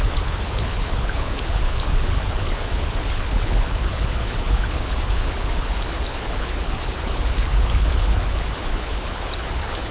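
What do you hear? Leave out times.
Steady rain falling.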